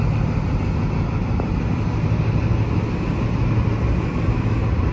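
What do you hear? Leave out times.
XPT diesel power car's engine running steadily at a platform, a low steady drone.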